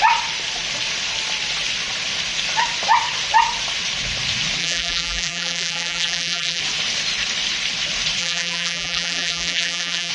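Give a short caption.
Steady rain falling, with a soaked dog giving short, high-pitched yelps now and then.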